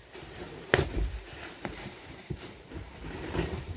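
Plastic wrapping crinkling and rustling as a plastic-wrapped gaming-chair seat is handled and lifted out of its box, with a sharp knock about a second in and a few lighter clicks after.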